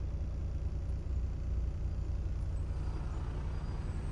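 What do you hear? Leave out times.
Tata truck's diesel engine running under way, a steady low rumble heard from inside the cab.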